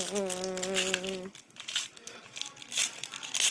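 A voice holds one long, level note for about a second and a half. Then comes irregular crinkling of a foil trading-card pack wrapper being handled and pulled open by hand.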